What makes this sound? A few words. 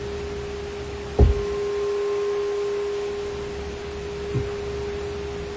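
bell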